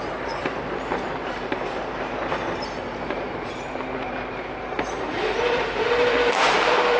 Lisbon, Portugal - New year 2016 celebrations
New year celebrations (2016), people shounting, kids yelling, motorcycle roaring, fireworks close and in the distance. Recorded in a MS stereo configuration (oktava MK012 cardioid mic + AKG CK94) into a Tascam Dr-70d.
1 January 2016